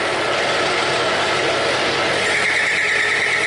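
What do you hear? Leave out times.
Metal lathe running steadily while a tool cuts into a small metal bar for spacers.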